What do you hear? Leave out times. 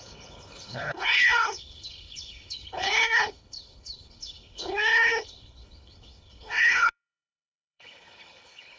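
Animal calls.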